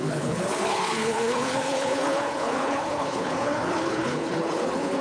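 A pack of Buggy 1600 autocross buggies racing through a dirt corner, several engines revving together, their pitches dipping and rising as they brake and accelerate.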